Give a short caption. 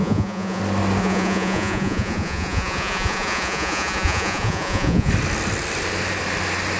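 Farm tractor engines running under load during silage work, with a continuous machinery din.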